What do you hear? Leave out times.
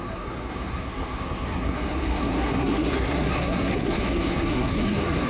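Freight train hauled by two NR-class GE Cv40-9i diesel-electric locomotives running through the station.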